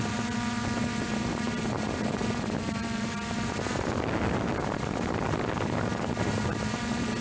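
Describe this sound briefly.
DJI Flame Wheel 450 quadcopter's brushless motors and propellers humming steadily, recorded from its onboard camera, the pitch shifting a little as the throttle changes.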